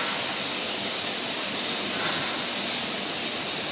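Steady hiss from a CNC oxy-fuel and plasma gantry cutting machine while it runs.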